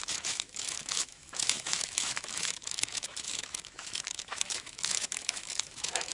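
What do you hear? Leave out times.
Irregular crackling and rustling close to the microphone, in quick uneven spikes: handling noise from the phone being held and moved.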